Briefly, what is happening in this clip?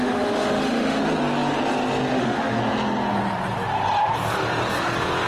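A pack of hobby stock race cars running around a short oval, several engines at once with their pitch shifting as the cars pass through the turns.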